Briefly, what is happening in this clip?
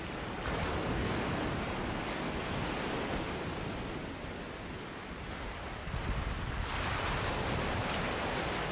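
Ocean surf breaking on a sandy beach, the wash swelling and easing as each wave comes in, with wind on the microphone.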